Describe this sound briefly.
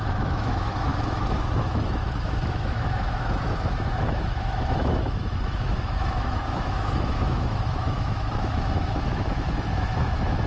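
Royal Enfield Himalayan's 411 cc single-cylinder engine running steadily as the motorcycle rides through city traffic, heard through a chest-mounted action camera's built-in microphone along with road noise.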